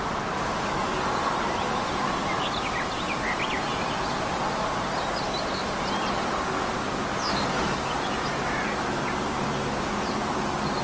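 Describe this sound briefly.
Open-country ambience: faint, short bird chirps and calls scattered throughout, over a steady low hum.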